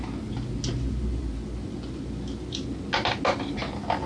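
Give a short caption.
Light, scattered clicks and taps of a small screwdriver working the battery screws in a laptop's plastic bottom case.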